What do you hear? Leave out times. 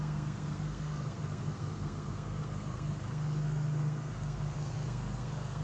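Aquarium pump running: a steady electric hum under a constant hiss.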